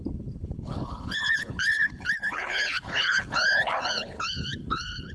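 Puppy yelping repeatedly while tussling with a larger dog: short high yelps, each rising in pitch, about two or three a second from about half a second in, over a low rumble.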